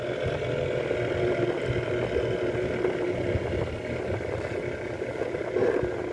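Steady machine hum with several steady tones, with faint knocks and rustles as wires are pressed into a plastic appliance housing.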